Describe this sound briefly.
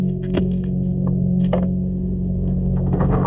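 Kitten growling low and continuously while guarding its food.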